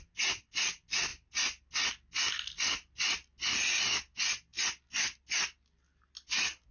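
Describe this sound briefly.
Aerosol spray-paint can spraying black paint onto a small rifle part: one longer hiss.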